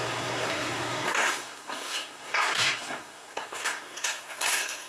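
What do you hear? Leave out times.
Sharp metallic clicks and clanks of camlock quick-connect fittings and hoses being handled and coupled onto a small gas water pump's ports, which is not running.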